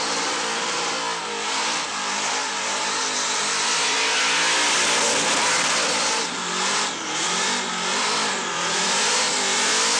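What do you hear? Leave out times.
Supercharged burnout car's engine revving hard through a long burnout. The revs are held high with the pitch wavering up and down as the throttle is worked, dropping briefly a few times.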